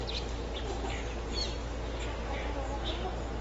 坂里村, Beigan Township - In coop
In coop, Chicken sounds
Zoom H6+Rode NT4
15 October, ~12:00